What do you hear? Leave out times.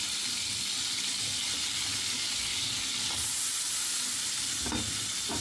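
Margarine sizzling steadily in a hot frying pan.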